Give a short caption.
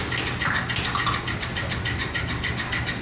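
Puppies moving about on fabric mats and a play tunnel: a steady run of small scratching, rubbing and tapping sounds from paws and bodies, with a few louder scuffs.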